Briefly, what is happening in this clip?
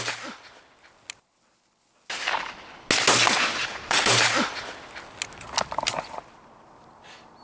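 Several shotguns firing at flying ducks: more than a dozen shots in quick clusters, some close and loud with a ringing echo, others fainter and farther off.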